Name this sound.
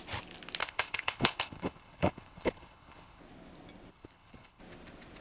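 spoon stirring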